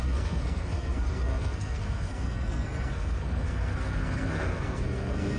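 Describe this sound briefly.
Freight cars (tank cars and hoppers) rolling past close by, with a steady low rumble of wheels on rail.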